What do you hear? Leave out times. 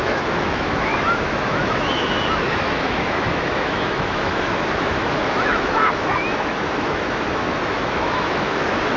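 Sea surf washing steadily onto a beach, a continuous loud rush with no pauses.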